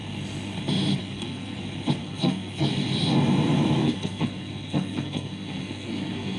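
Valve radio being tuned by hand between stations: hiss and static from the loudspeaker with irregular bursts of noise and brief snatches of signal, over a steady low hum.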